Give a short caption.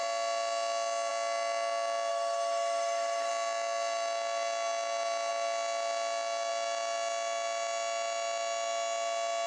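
Federal Signal 2T22 two-tone electromechanical warning siren sounding a steady alert during a test: a loud, held two-note chord that keeps the same pitch without rising or falling.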